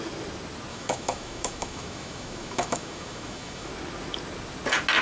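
Light, sharp clicks and taps of small objects being handled on a tabletop: a few scattered ones between a half and two and a half seconds in, then a short cluster near the end.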